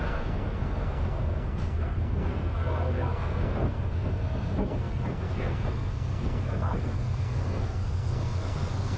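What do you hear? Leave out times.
Steady low engine drone inside a moving bus, with passengers' voices in the background.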